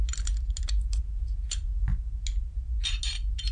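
Glock 19 pistol handled with gloved hands: a scattered run of about a dozen light, sharp clicks and ticks of polymer and metal parts.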